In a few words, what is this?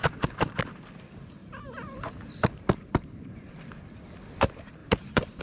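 food can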